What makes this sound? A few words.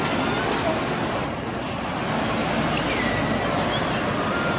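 background noise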